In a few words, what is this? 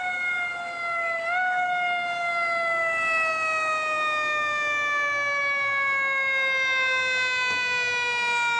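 siren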